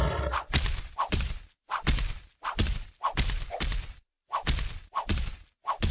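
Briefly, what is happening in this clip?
A rapid series of sharp whacks, over a dozen, coming in quick pairs and triples, as a cat bats a dog's face with its paws. They are preceded by a short rough noise.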